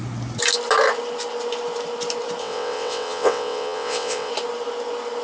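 Hair being brushed and handled: two loud brushy strokes through wet, gelled curls about half a second in, then soft scattered rustles and small clicks over a faint steady hum.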